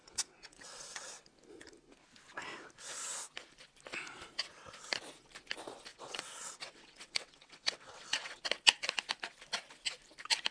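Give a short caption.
Close-miked eating sounds.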